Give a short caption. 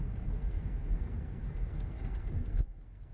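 Car driving along: a steady low rumble of road and engine noise.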